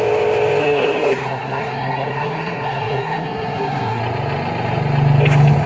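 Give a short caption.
Huina radio-controlled toy wheel loader running, with a steady low engine hum and bursts of repeated reversing beeps several times.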